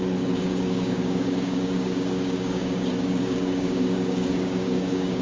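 Steady machine hum with several held low tones, even throughout.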